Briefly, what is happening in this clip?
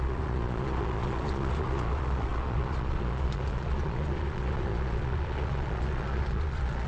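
Steady wind rush and road rumble on a bicycle-mounted camera while riding, mixed with the sound of motor traffic.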